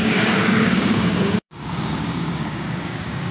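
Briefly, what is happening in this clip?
Steady street traffic and riding noise heard from a moving bicycle: a motor vehicle's low engine hum over road and wind noise.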